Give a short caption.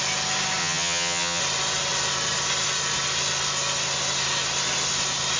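Pressure washer running steadily: a constant drone from the machine, with the hiss of a twin-headed turbo lance jetting water onto block paving to strip moss and dirt.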